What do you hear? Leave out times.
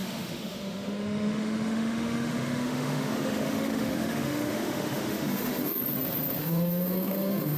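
Porsche sports cars' flat-six engines pulling away at low speed one after another, each engine's pitch rising as it accelerates.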